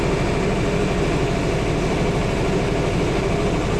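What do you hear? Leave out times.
Large diesel generator set, a 100 kW genset, running steadily with an even engine drone.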